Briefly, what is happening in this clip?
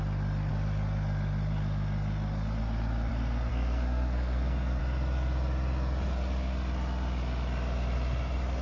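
New Holland 3600-2 tractor's diesel engine running hard as it pulls a fully loaded trolley of earth.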